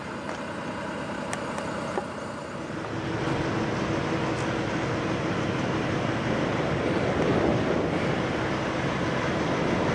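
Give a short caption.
Diesel engines of long-hood Peterbilt semi trucks running at close range, a loud steady drone that changes abruptly in tone a few times.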